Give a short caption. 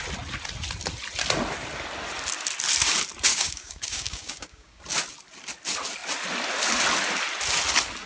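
Husky swimming in shallow sea water, with irregular splashing and sloshing of the water around it.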